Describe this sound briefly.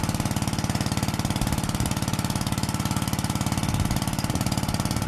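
Mini tractor engine running steadily with scattered knocks while its hydraulic front lift is being tested.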